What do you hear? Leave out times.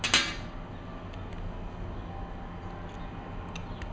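Scattered small clicks and ticks of a small screwdriver and fingertips working the screws of a Minolta AF 50mm f/2.8 Macro lens's metal bayonet mount.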